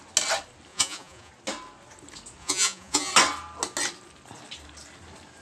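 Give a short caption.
A metal spoon stirring a coconut-milk stew of bamboo shoots in a metal wok, scraping and clanking against the pan.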